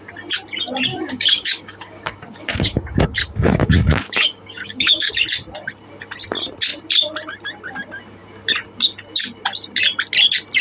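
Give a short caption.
Budgerigars chirping.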